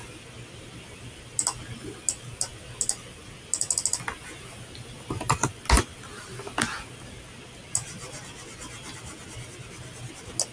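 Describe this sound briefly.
Scattered, irregular sharp clicks from a computer mouse and keyboard being worked.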